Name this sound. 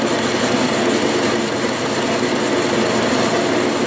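metal lathe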